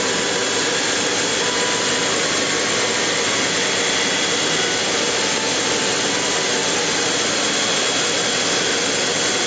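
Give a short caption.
Dry-process stone V-groover running, its cutter machining stone with a steady rushing noise.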